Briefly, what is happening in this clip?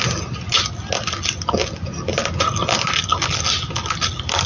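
Close-up crunching of uncooked rice grains being chewed, with many sharp, irregular cracks.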